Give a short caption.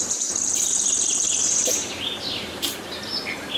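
Small birds chirping and twittering in many short high calls.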